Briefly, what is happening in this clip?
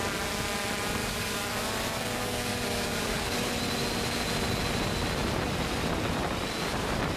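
3DR Solo quadcopter's electric motors and propellers droning steadily: a cluster of tones that drifts a little in pitch as the motors adjust speed, over wind rushing across the microphone.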